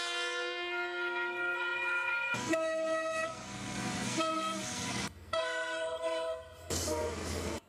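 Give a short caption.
Diesel locomotive air horns sounding a string of blasts.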